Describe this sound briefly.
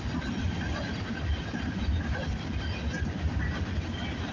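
A freight train passing at close range.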